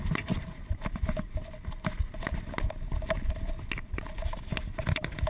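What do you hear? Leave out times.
Mountain bike rolling down a rough dirt and gravel track, its frame and parts rattling and knocking irregularly over the bumps, picked up through a camera mounted on the handlebars.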